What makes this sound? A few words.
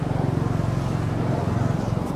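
vehicle engine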